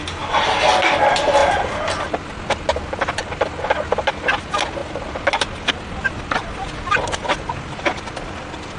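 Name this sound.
screwdriver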